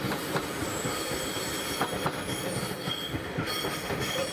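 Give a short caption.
JR Hokkaido 733-series electric train passing and running off, its wheels clicking steadily over the rail joints.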